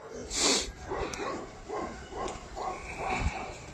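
A dog making a run of short vocal sounds, about two a second, after a brief noisy burst about half a second in.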